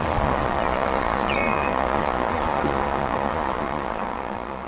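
Steady outdoor background noise with a few short bird chirps, slowly fading out.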